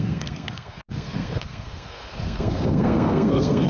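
Wind noise on the microphone, a steady low rush that drops out suddenly for an instant about a second in and then builds into stronger gusts in the second half.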